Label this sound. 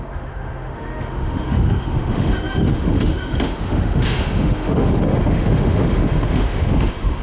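diesel train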